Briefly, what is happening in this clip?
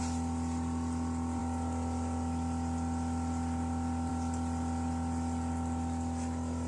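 Resun ACD80 AC/DC air pump running on mains power: a loud, steady hum.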